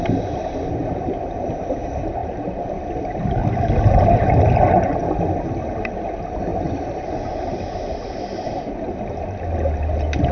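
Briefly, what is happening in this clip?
Scuba regulator breathing heard underwater.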